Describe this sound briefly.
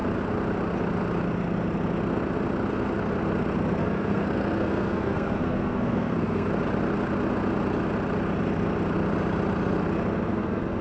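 Husqvarna LTH 174 lawn tractor and a towed ATV flail mower running steadily while cutting grass: a continuous engine drone that holds an even speed throughout.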